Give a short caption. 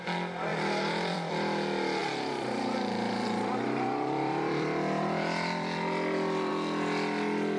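Diesel farm tractor engine working hard at full throttle, dragging a weight-transfer pulling sled that gets heavier as it goes.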